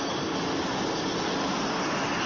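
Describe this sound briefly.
30-litre vacuum emulsifying homogenizer mixer running, its motor and agitator giving a loud, steady mechanical noise with a low hum.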